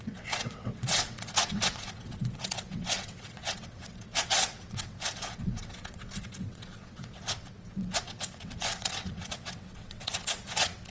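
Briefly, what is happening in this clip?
Plastic layers of an 8x8 puzzle cube being turned by hand: quick, irregular runs of clicks and clacks as the layers snap round.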